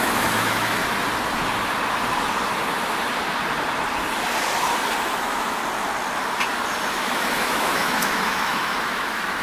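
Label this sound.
road traffic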